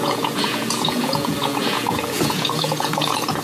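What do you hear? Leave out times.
Water bubbling in a glass dab rig as the smoke is drawn through it.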